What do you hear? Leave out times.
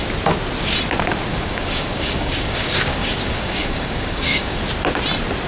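A hollow metal D20 die being thrown and handled on an oilcloth-covered surface: three sharp clicks.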